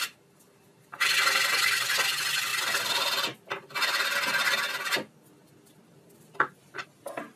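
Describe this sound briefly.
Small wooden blocks rubbed by hand on sandpaper fixed to a flat board.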